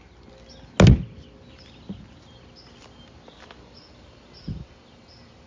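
An RV's exterior storage compartment door slammed shut about half a second in, followed by two much softer thuds.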